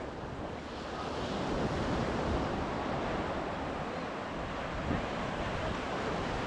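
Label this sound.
ocean waves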